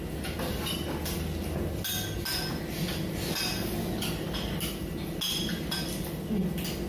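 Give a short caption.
Plates, bowls and spoons clinking at a dinner table: scattered light clinks and taps.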